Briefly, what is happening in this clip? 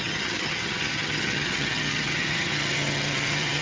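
Buell motorcycle engine running on the move, under a steady rush of wind and road noise.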